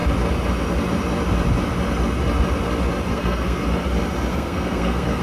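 Draft inducer motor of a rooftop gas package unit running with a steady hum during a call for heat, the gas valve open but no spark and no burner light-off, because a faulty transformer on the control board is stopping the spark ignition.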